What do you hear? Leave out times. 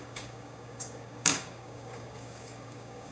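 Small taps and knocks of hands working yarn around the wooden pegs of a dye board.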